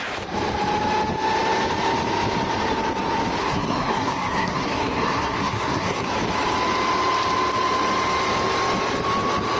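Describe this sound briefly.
Sodi racing kart's engine running at race pace, heard up close from on board.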